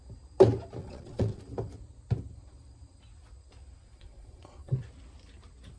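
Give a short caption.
Clear plastic bins and a terracotta pot being handled and set down on a wooden table: a series of hollow knocks and clunks.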